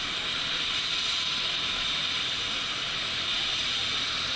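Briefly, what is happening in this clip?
Light turbine helicopter running on the ground, heard from a distance as a steady high hiss.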